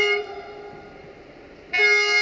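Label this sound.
train horn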